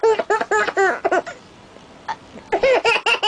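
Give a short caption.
A baby laughing hard in repeated bouts of gleeful belly laughs, each a quick run of pulses, with short sharp coughs between some of the bouts that set the laughing off.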